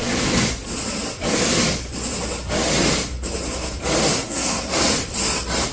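A long-handled carpet grooming rake dragged through thick carpet pile in short repeated strokes, a scratchy brushing about once or twice a second.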